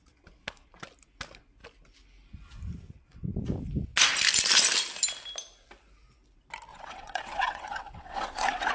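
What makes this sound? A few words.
glass jar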